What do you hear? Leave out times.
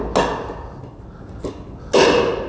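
Thin sheet-metal gable trim being bent with a hand seamer: a handful of separate sharp metallic knocks and clanks as the tool grips and folds the tab.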